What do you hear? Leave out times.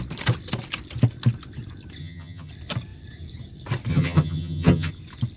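Irregular knocks and thumps, several close together, as a freshly caught catfish thrashes and is handled while being taken off the hook, over a steady low hum.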